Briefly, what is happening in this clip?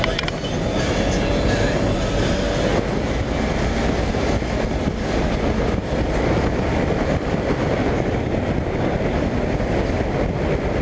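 Polaris General XP 1000 side-by-side driving steadily along a sandy dirt trail: its engine running with tyre and drivetrain noise, buffeted by wind on the microphone.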